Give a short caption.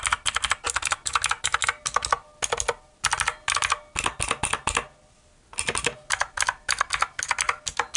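Hiwings HI200 mechanical keyboard with Outemu blue switches being typed on in quick runs of sharp, clicky keystrokes with short pauses between them.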